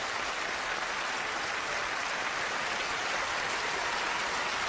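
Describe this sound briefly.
Large audience applauding.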